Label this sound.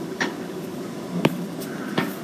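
stylus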